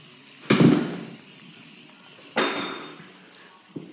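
Aerosol spray-paint can sputtering out two short bursts, about a second in and again near the middle, with a faint hiss between them. The can is spraying badly after clogging.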